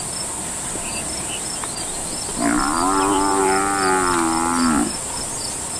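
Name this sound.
buffalo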